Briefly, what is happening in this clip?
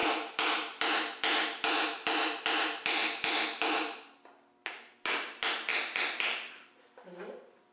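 A hammer driving a core plug into the side of a Land Rover Series 1 engine block, striking the plug through a driver.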